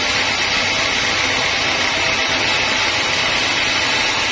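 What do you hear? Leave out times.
Sawmill band saw running steadily, its blade cutting lengthwise through a teak log.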